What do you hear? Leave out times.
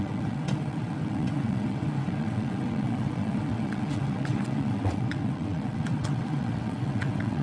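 Steady low rumble, with scattered short crisp clicks and crunches as kitchen scissors snip through a crispy fried glutinous-rice-flour pancake.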